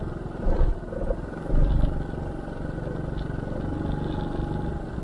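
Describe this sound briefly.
2005 Honda Helix scooter's single-cylinder engine running steadily while riding at low speed.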